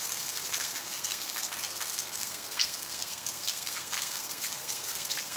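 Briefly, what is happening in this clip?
Heavy rain falling steadily: a dense hiss of rain with many sharp, separate drop hits.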